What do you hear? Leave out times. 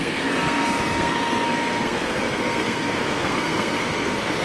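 Steady rushing hum of an inflatable bounce house's air blower.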